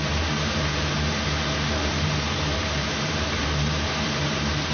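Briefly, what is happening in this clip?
Electric fan running steadily: a low hum under an even hiss.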